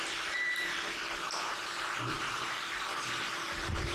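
Steady hiss of background room noise with a faint low hum, a brief high beep about half a second in, and two soft low knocks near the end.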